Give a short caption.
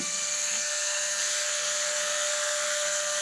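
Corded Dremel rotary tool with a round 80-grit silicon carbide tip, grinding a small piece of antler.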